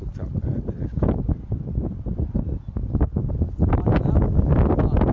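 Wind buffeting the phone's microphone: a loud, uneven, gusting rumble.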